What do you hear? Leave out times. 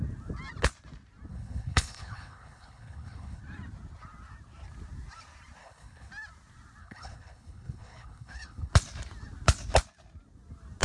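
A large flock of snow geese calling continuously, many overlapping honks and yelps. About a dozen sharp bangs cut through, several in quick bunches, and they are the loudest sounds.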